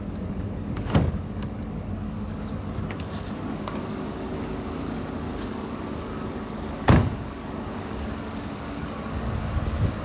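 The 2018 Jaguar XF's bonnet latch pops with a thump as the hood release is pulled, about a second in. A car door shuts with a louder thud about six and a half seconds in, over a steady background hum.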